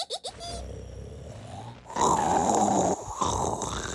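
A laugh trails off, and from about two seconds in comes a loud, rasping, growl-like vocal noise, a grunt or snore.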